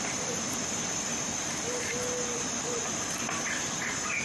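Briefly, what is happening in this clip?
Small metal tools of a Swiss Army knife clicking and scraping as they are handled, in short squeaky clusters with a few sharp clicks.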